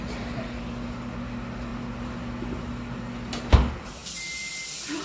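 A refrigerator door being shut with a single thump about four seconds in, over a steady low hum.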